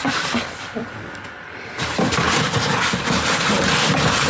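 Dachshund rummaging in a cardboard box of brown packing paper: irregular crinkling and scuffing of paper and cardboard, picking up about two seconds in.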